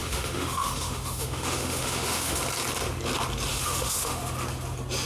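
Foil potato-chip packets (Lay's) crinkling and rustling in quick irregular bursts as hands dig chips out, mixed with chips being crunched, over a steady low hum.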